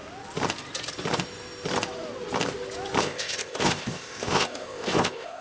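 Footsteps of a group walking in step on cobblestones, one sharp unison step about every two-thirds of a second, over a steady humming tone.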